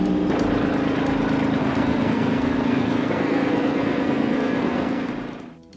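A Kubota LX2610 compact tractor's three-cylinder diesel engine runs steadily while the tractor drives into the garage. The sound fades away about a second before the end.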